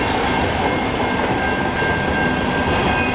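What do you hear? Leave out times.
Freight train cars rolling steadily past a grade crossing, wheels clattering over the rails, with the crossing's warning bell ringing steadily over it.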